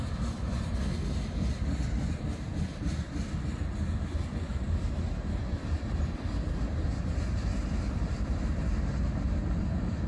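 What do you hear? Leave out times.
BNSF mixed freight train rolling past: a steady rumble of freight cars' wheels on the rails.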